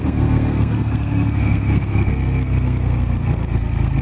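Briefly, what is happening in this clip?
Motorcycle engine heard from the rider's own bike while riding, its pitch rising and falling as it revs through the gears, under steady wind and road noise.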